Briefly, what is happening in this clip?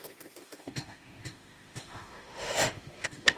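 Hand work on a clay forge pit.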